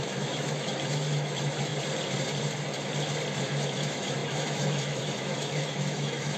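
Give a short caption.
Metal lathe running with a steady low hum while its tool screw-cuts a 2 mm pitch thread on a hydraulic cylinder shaft.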